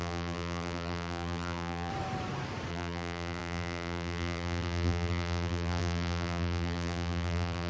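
Jet engines of an Airbus A320-family airliner on the runway make a steady low rumble that grows gradually louder. Road traffic passing close by is mixed in with it.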